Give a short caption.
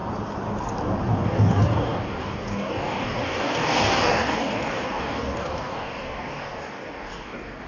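A car passes along the street.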